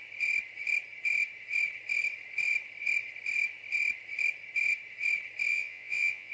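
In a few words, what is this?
cricket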